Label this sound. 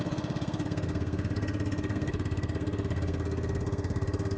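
boat engine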